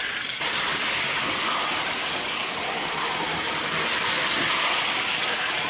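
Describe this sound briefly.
American Flyer 300AC toy steam locomotive and its cars running around the layout track.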